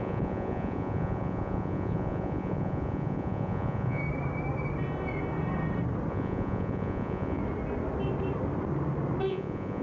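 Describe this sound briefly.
Busy city street ambience: a steady din of traffic and many voices.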